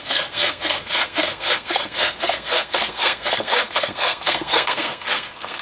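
Hand saw cutting through a wooden pole in quick, even rasping strokes, about three a second. There is a sharp crack just before the sawing stops near the end.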